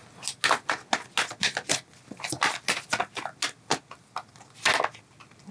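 Tarot cards being shuffled by hand: an irregular run of light clicks and snaps of card against card, about three or four a second, with a louder snap about four and a half seconds in.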